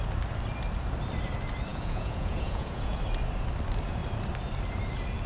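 Steady low outdoor rumble with small birds chirping throughout, a quick high trill about half a second in, and a single sharp tick near the end.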